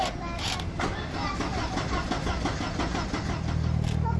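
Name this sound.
engine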